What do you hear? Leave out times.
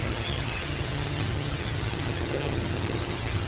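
Woodland outdoor ambience.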